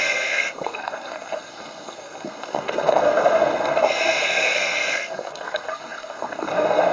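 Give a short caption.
A scuba diver breathing through a regulator, heard underwater. Each breath brings a hiss as the regulator delivers air.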